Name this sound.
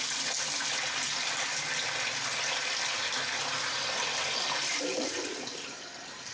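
water tap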